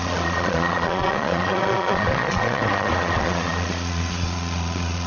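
Truck engine sound running steadily, with two short horn toots about one and a half seconds in.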